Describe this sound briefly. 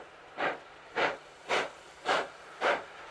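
Exhaust of a class 25NC steam locomotive working slowly.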